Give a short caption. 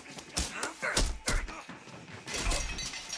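A violent scuffle: a rapid string of heavy thuds and knocks as bodies hit furniture and walls, broken by grunts and short cries from the people fighting.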